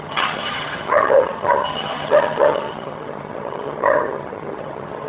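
A puppy barking in a quick run of five or six short, high yappy barks over about three seconds, the last one a little apart from the rest.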